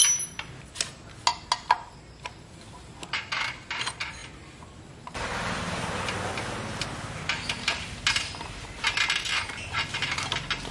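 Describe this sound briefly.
Metal parts clinking and knocking as a dirt-bike rear wheel with its sprocket and brake disc is handled and fitted into the frame.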